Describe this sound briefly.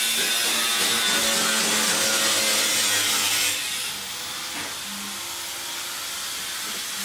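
Workshop noise from rickshaw-van body building.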